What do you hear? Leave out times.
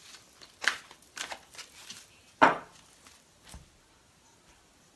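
A deck of oracle cards being shuffled by hand: a run of short, irregular card-on-card rustles and slaps.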